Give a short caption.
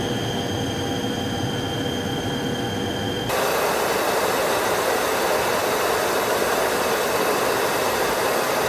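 Jet engines of a B-52H Stratofortress, eight Pratt & Whitney TF33 turbofans, heard from inside the cockpit.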